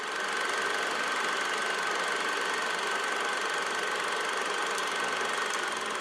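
A steady mechanical running noise with a high, even hum through it, starting abruptly and holding level, with a few faint clicks near the end.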